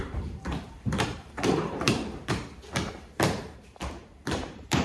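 Feet marching across a stage floor, about two steps a second, steady and even.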